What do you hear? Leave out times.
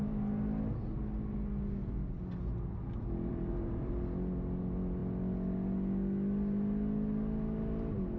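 VW Golf GTI TCR's turbocharged four-cylinder engine pulling hard on track, its pitch climbing through the revs and dropping sharply at each upshift.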